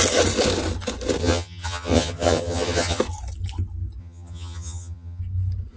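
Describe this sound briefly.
Freezer frost crunching and scraping under fingers as it is raked off the freezer walls and packed into a dish. Dense crackling throughout.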